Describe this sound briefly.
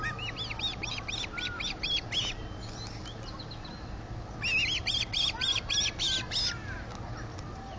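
Ospreys calling: a brief burst of high whistled chirps.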